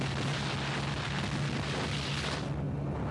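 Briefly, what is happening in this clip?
TVS Apache RTR 180 motorcycle's single-cylinder engine running at high revs near its top speed, a steady engine drone under heavy wind noise on the microphone. The bike is still gaining speed, at about 95 km/h.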